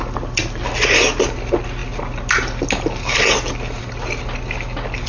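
Biting into and chewing slices of seedless watermelon: a string of short, separate bite and chewing sounds, over a steady low hum.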